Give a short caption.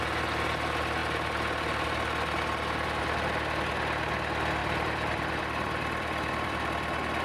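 UTB U651M tractor's four-cylinder diesel engine idling steadily, close up at the engine bay.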